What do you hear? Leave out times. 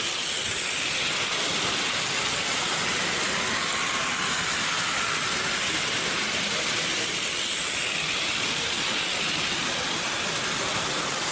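Playcraft electric model trains running on a layout.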